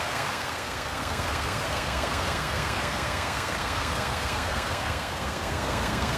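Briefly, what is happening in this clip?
Small forest creek running over stones and gravel, a steady rush of water.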